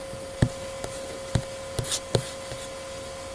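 Several short, light computer mouse clicks and knocks scattered irregularly over a faint steady hum.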